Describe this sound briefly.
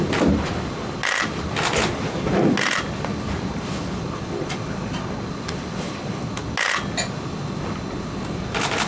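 Press photographers' camera shutters clicking.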